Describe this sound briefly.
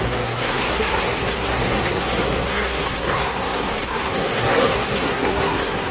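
Fountain jets splashing steadily into a basin: a constant rushing wash of falling, churning water.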